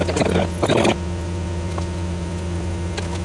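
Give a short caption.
Hands scrunching a cotton t-shirt and handling twine against a wooden tabletop.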